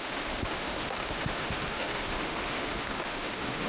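Steady rain falling in a thunderstorm, with scattered sharp ticks of drops landing close by.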